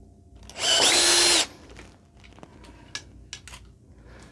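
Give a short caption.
Cordless drill boring holes through a PVC strip with a bit just over 5/16 inch: two short bursts, the motor pitch rising as the trigger is squeezed and falling as it is released. Faint clicks of the strip being handled follow.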